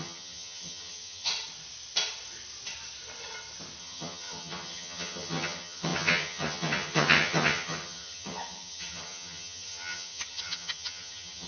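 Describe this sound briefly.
Rustling and scuffing of fleece blankets as small Chihuahua puppies scramble and play on them, over a steady hiss.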